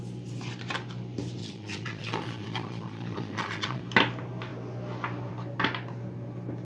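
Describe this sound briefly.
Tarot deck being shuffled by hand: a run of short, irregular card flicks and rustles, over a steady low hum.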